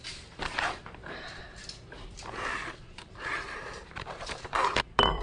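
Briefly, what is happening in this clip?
Crinkling and rustling of a foil backpacking-meal pouch being handled.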